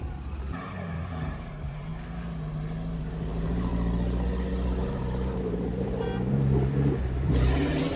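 Off-road 4x4 engine running under throttle. Its pitch climbs over the first few seconds, then holds loud and steady. A rushing burst of noise comes near the end.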